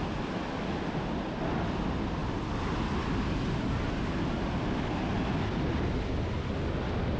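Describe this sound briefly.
Ocean surf breaking and washing up a sandy beach as a steady wash of noise, with wind on the microphone.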